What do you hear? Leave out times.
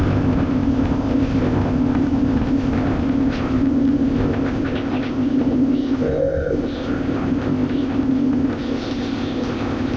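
Yamaha VX110 WaveRunner's four-stroke engine running at a steady pitch under way, with the rush of wind and water over the microphone.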